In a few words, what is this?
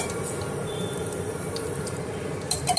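kitchen utensils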